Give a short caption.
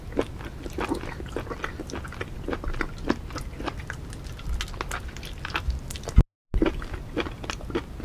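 Wet, sticky clicks and smacks of a live octopus being handled by hand.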